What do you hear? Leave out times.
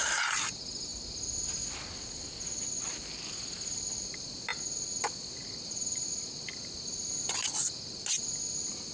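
Crickets chirping steadily through the night, with scattered sharp clinks and knocks of utensils against dishes.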